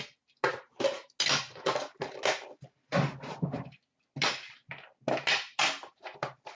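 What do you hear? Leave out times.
Rapid, irregular clicks and knocks of a metal trading-card tin being handled and opened, its lid taken off and the card box inside lifted out.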